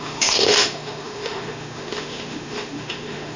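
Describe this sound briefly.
Panipuri being eaten close to the microphone.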